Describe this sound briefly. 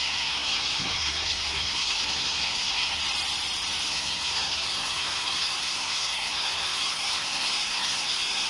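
Band sawmill blade running through a beam of wadang (bayur) wood: a steady high rushing noise over the machine's low hum.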